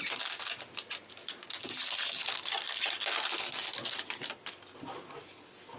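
Foil trading-card booster pack crinkling and being torn open: a dense run of crackles and clicks, loudest about two to three seconds in. Near the end the freshly pulled cards are being handled.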